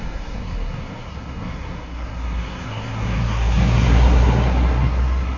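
A car driving past close by, its engine and tyre noise swelling to a peak about four seconds in and then fading, over a low steady street rumble.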